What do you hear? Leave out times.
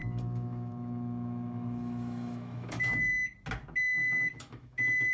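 Emerson MW9338 countertop microwave oven starting a short cycle: a beep.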